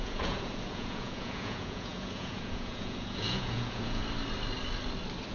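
A 1989 Toyota pickup's engine running through a new stock-replacement cat-back exhaust. A door shuts sharply about half a second in, and from about three seconds in the engine picks up as the truck pulls away.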